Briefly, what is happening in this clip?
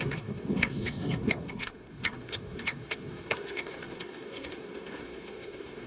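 Light, irregular metal clicks and taps as hydraulic hose fittings are threaded onto the log turner's hydraulic motor by hand and with a wrench.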